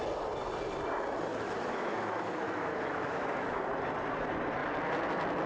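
Jet engine noise from a formation of four F-16 Fighting Falcon fighters flying past: a steady rushing noise that grows slowly louder.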